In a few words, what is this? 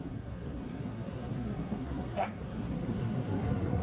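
surf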